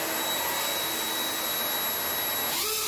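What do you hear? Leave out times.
3D-printed RC hovercraft's electric propeller fans whining softly at low throttle, their pitch wavering as it is steered.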